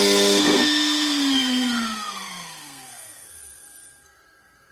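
Desktop CNC router's high-speed spindle spinning down after switch-off: a steady whine, a click just under a second in, then its several pitches fall together over about three seconds and fade to a faint hum.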